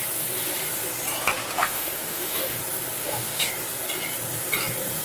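Pointed gourd pieces sizzling steadily in hot oil in a kadai while being stirred with a spatula, which scrapes the pan a few times in short strokes.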